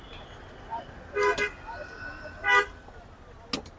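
Two short vehicle horn toots about a second and a half apart over steady street traffic, then a single sharp chop near the end, a cleaver striking a wooden chopping block.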